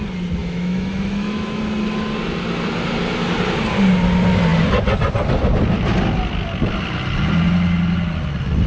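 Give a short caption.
Truck engine labouring up a steep, rocky four-wheel-drive road.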